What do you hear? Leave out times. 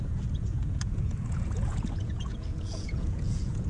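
Steady low rumble picked up by a camera on a kayak, with scattered small clicks and knocks from the kayak and fishing tackle being handled while a fish pulls on the bent rod.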